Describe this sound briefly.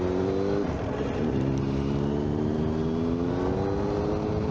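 Suzuki GSR 600's 599 cc inline-four engine with its stock exhaust, accelerating as the bike rides off.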